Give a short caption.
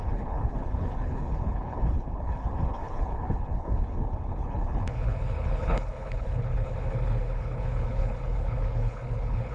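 Wind rushing over the microphone of an action camera on a moving mountain bike, mixed with the bike's tyres rolling on asphalt.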